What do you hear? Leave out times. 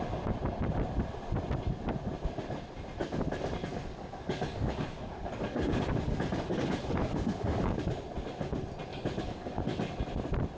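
DR1AMv diesel multiple unit running along the line: its wheels clatter over rail joints and points in a quick, irregular run of clicks over a steady drone.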